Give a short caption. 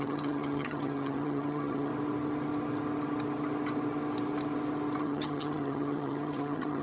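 A steady mechanical hum, like a running engine, with a constant drone, under scattered light metallic clicks of a wrench on the brake line nuts of the ABS unit.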